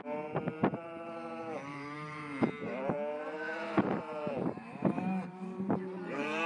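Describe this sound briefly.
Several cattle mooing.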